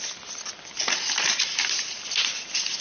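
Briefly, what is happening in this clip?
A sheet of paper folded and creased by hand, rustling and crinkling in irregular bursts with sharp crackles as each fold is pressed flat.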